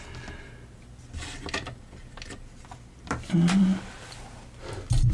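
Light clicks and taps of test leads and alligator clips being handled against a flashlight on a tabletop, with a short murmur of voice about three and a half seconds in and a loud low thump near the end.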